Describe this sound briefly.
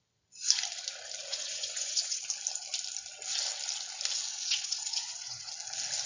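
Battered banana pakoras deep-frying in a kadhai of hot oil: a few clicks.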